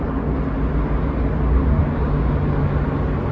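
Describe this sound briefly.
Steady city road-traffic noise.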